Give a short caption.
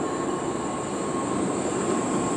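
Tokaido Shinkansen N700-series train pulling slowly into the platform.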